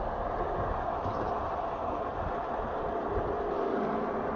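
Wind rushing over the microphone and tyre noise from a Juiced Scrambler electric bike riding at about 30 mph, with a faint steady whine running through it.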